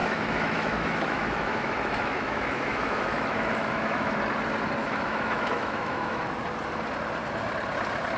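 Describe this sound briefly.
Diesel engines of a combine harvester and a farm tractor running steadily at a grain trailer, slowly growing fainter.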